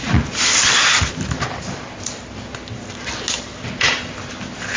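Rustling and crinkling of a diamond painting canvas and its plastic cover film as the corners are bent back to flatten it, with a few sharp clicks, the loudest about four seconds in.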